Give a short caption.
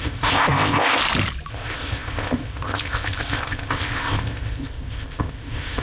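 Handling noise as a caught speckled trout is stowed aboard a fishing kayak.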